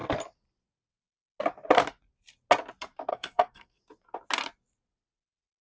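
Craft tools being cleared off a desk: several quick runs of clicks, clinks and knocks as hard plastic and metal pieces are handled and set down, then silence about five seconds in.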